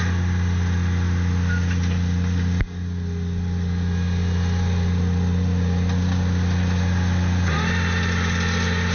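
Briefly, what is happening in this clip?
Engine of a ride-on spike aerator running steadily at working speed as it drives over loose soil, with a higher whine that comes and goes.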